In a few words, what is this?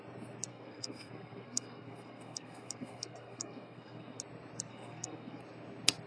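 watch crown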